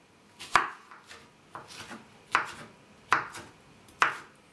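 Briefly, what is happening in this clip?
Knife chopping strawberries on a wooden cutting board: about eight sharp, irregular chops. Before and after the chopping there are stretches of a steady hiss with faint crackles.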